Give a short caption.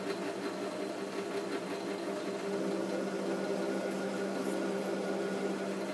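South Bend lathe running steadily under power while single-point threading a 1-inch UNS thread.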